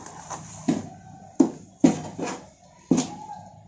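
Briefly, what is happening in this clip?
Metal spoon stirring thick lentil batter in a stainless steel bowl.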